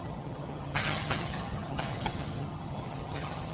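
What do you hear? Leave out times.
Disc golf throw.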